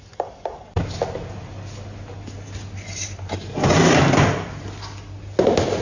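Handling sounds of a metal office cabinet: light clicks in the first second, a longer scraping rustle about four seconds in, and a sharp double knock near the end. A low steady hum starts about a second in and runs underneath.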